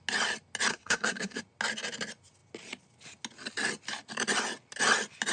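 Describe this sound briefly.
A bristle paintbrush scrubbing a wet coating over a sheet-metal tin box.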